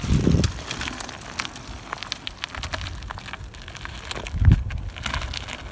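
Irregular crackling and crunching of gravel under mountain-bike tyres, with a short low bump about four and a half seconds in.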